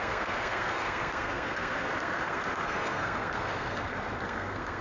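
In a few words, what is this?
applause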